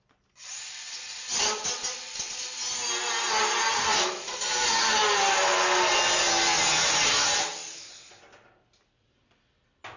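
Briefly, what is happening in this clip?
A DeWalt 20V cordless angle grinder with a cut-off wheel cutting into a steel trailer wall.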